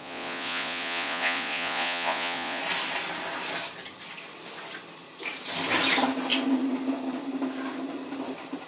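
Kitchen tap running as salad greens are washed in the sink, in two spells of about four seconds each with a short pause between; the second spell has a low steady note under the rush of water.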